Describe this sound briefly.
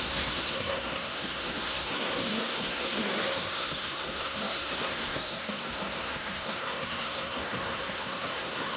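Water jetting from a garden hose onto a motorcycle and wet concrete, a steady hiss of spray.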